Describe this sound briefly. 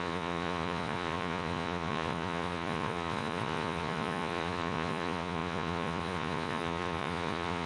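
Steady, loud drone of heavy sand-unloading machinery, the pumping plant drawing sand out of the barge's hold through large pipes. It is a constant hum with a few fixed tones over an even hiss, and it does not change.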